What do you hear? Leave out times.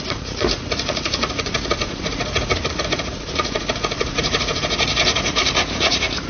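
Plastic guitar pick scraping sticker residue off a bass's glossy finish: a fast, uneven run of small scratchy clicks.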